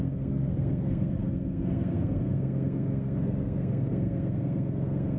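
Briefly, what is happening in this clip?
Single-engine piston airplane's engine and propeller at takeoff power: a steady, loud drone with a low hum, through the takeoff roll and initial climb.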